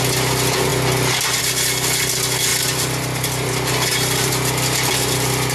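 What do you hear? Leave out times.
Honda GC160 single-cylinder four-stroke engine on a Kioritz KS50 wood chipper running steadily at speed.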